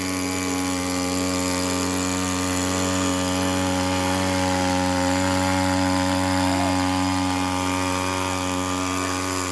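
Engine of a remote-controlled floating water pump running steadily under load as it drives a strong water jet through its hose, a constant even-pitched drone.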